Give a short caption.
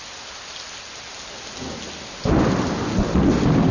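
Rain hiss fading in.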